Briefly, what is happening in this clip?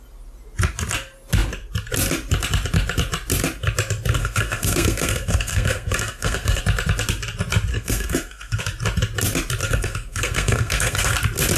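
Typing on a Fantech MK871 RGB tenkeyless mechanical keyboard with Kailh switches: a rapid, uneven run of key clacks, broken by a few short pauses.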